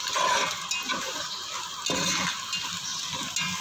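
Slotted spatula scraping and stirring ground bitter gourd seeds frying in oil in a pan, in a few swishing strokes, the loudest about half a second in and around two seconds.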